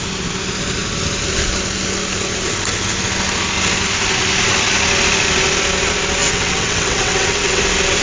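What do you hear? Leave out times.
Steady outdoor background hum and hiss, with a few faint clicks.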